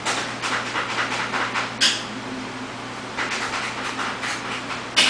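A computer mouse dragged across the desk in short scratchy strokes while drawing, in two runs of strokes, the loudest near the end. A steady low hum runs underneath.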